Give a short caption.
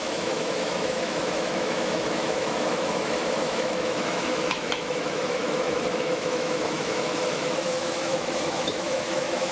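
Stir-frying in a wok over a high gas flame: the commercial wok burner's steady roar mixed with diced onions and potatoes sizzling, and a metal ladle knocking against the wok now and then.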